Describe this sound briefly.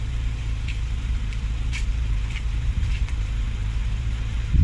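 Low steady rumble of an M62 diesel locomotive's engine running in the distance.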